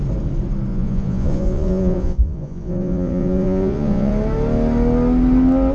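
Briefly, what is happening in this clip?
Toyota GR Supra (A90) time-attack car's engine heard from inside the cockpit on a flying lap. It pulls hard with its pitch climbing, jumps abruptly at gear changes, and dips briefly a couple of times as the driver lifts and brakes for corners.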